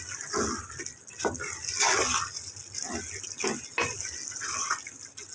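Wooden spatula stirring and scraping thick, soft-cooked urad daal in an aluminium pressure cooker pot: irregular wet squelching and scraping, with a couple of sharper knocks against the pot.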